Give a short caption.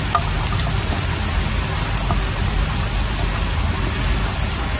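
Steady hiss of rain mixed with dried red chillies and garlic sizzling gently in mustard oil in a wok, with a few light taps of a wooden spatula on the pan.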